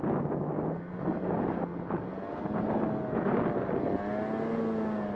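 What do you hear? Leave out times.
Snowmobile engine running under changing throttle, its pitch repeatedly rising and falling as the rider accelerates and eases off, with wind rushing over the microphone.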